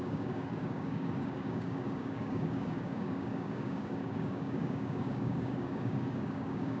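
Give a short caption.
Car cruising at motorway speed, heard from inside the cabin: steady tyre and road rumble under a constant engine hum.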